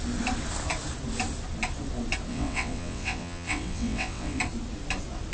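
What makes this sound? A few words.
ticking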